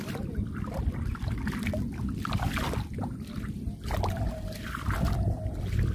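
Shallow rainwater on a flooded road sloshing and splashing around bare feet as someone walks through it, with irregular splashy steps over a low wash of water noise.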